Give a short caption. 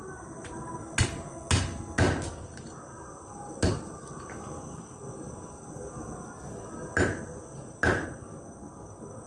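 A large knife chopping a whole chicken into pieces on a banana leaf laid on a concrete floor.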